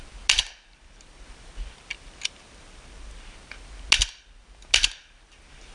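Shotgun fired at flying doves: one shot about half a second in, then two quick shots a little after four seconds, under a second apart.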